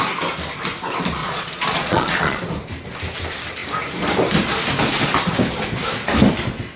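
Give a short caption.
Two dogs playing on a hardwood floor: a long stretch of rough, noisy scuffling.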